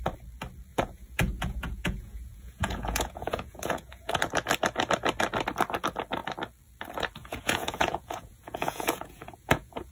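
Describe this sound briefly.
Hand-made paper blind bags being handled: the paper crinkles and rustles, with many quick taps and clicks of fingers on the paper.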